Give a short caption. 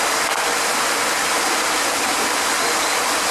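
Steady outdoor background hiss.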